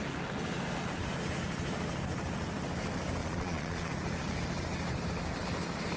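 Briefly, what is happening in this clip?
Bell 206 JetRanger helicopter running on the ground with its rotor turning: a steady drone with a thin, high turbine whine that grows slightly louder as it goes.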